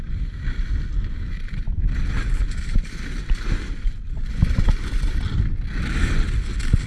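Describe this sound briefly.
Salomon skis hissing and scraping over snow through a series of turns.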